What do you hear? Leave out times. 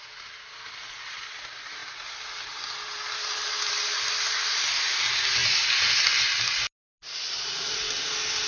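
N-scale TOMYTEC Railway Collection JR 713 series model train running on its track: the whir of its small motor and its wheels on the rails, with a faint wavering whine.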